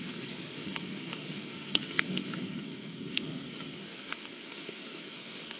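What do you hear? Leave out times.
Thunder rumbling over steady rain.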